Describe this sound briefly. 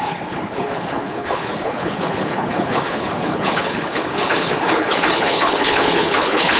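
Polish 0-8-0 tank steam locomotive No. 5485 working along the line, with a steady run of exhaust beats and wheel and rod clatter.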